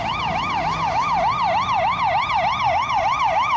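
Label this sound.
ambulance siren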